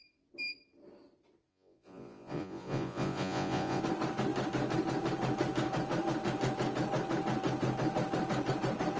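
CNY E900 computerized embroidery machine: two short beeps from its control panel, then about two seconds in the needle mechanism starts up and runs at a slightly faster speed setting, a rapid, even clatter of stitches.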